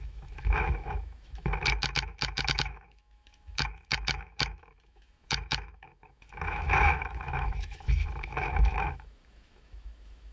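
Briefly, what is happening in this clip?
Mac Dev Clone VX paintball marker firing, close up, in single shots and quick bursts of sharp cracks. A pitched whirr comes with the bursts.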